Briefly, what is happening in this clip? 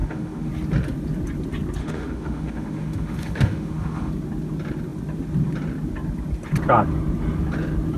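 Boat motor running with a steady low hum, under scattered light clicks and knocks.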